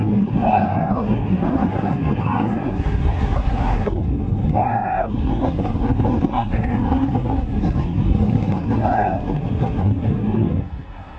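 Heavy wind noise rushing over the camera microphone during a fast cable-controlled fall from a tower, with a man's rising-and-falling whooping yells about a half, four and a half and eight and a half seconds in. The wind cuts off sharply near the end as the descent stops at the landing.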